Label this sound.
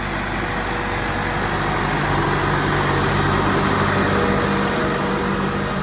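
tractor engine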